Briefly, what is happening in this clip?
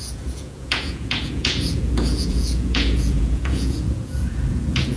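Chalk writing on a chalkboard: a string of short scratchy strokes and taps as letters are written, over a steady low background hum.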